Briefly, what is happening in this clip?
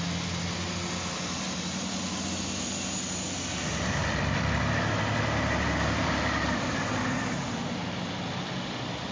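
Heavy military vehicle engines running with a steady low hum.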